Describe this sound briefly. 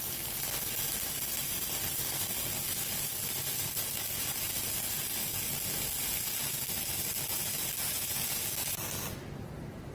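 Flux-cored wire-feed welding arc crackling steadily as a bead is run on mild steel plate with .052-inch flux-core wire at 25 volts.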